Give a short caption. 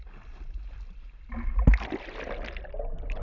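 Camera handling knocks over a low rumble.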